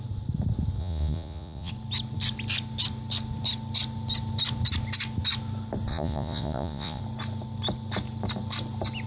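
Indian Runner ducklings peeping, short high peeps about four a second from about two seconds in, thinning to scattered peeps after about six seconds.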